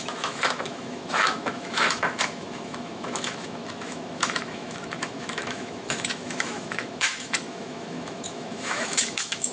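Irregular light clicks and clinks of a rifle sling's metal buckle and clip being handled while the sling is worked off a drill rifle, with a quicker run of clicks near the end.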